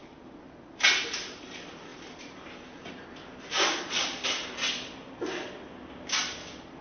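Adhesive tape being pulled off its roll in short, sharp rips: one, then a quick run of four, then a few more spaced out.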